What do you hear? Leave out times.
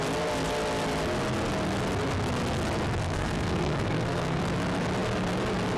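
Dirt-track modified race car's V8 engine, heard from inside the cockpit, running hard and loud enough to overload the microphone.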